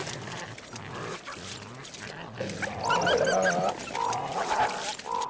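Coyotes vocalising: low grunting sounds, then high, wavering yips and whines from about three seconds in.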